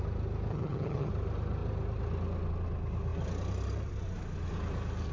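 Farm tractor's diesel engine running steadily at low revs, heard loud and close from the tractor's open cab.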